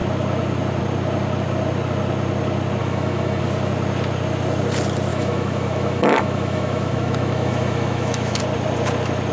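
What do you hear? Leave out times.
Steady low hum of an idling engine.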